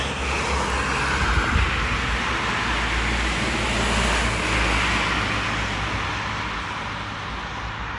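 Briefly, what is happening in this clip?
Road traffic: cars passing on the street.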